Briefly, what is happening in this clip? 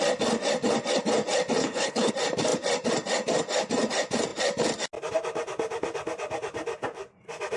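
Hand saw cutting along a wooden beam with quick, even back-and-forth strokes. A rasping scrape repeats with each stroke.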